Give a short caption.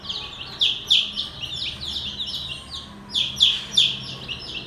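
Several few-days-old chicks peeping.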